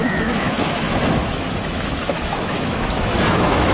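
Small waves breaking and washing up onto a sandy beach, with wind buffeting the microphone; a wave rushes in louder near the end.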